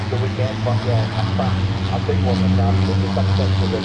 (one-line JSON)
{"title": "Silverstone Circuit, Towcester, UK - british motorcycle grand prix ... 2021", "date": "2021-08-27 09:00:00", "description": "moto three free practice one ... maggotts ... dpa 4060s to MixPre3 ...", "latitude": "52.07", "longitude": "-1.01", "altitude": "158", "timezone": "Europe/London"}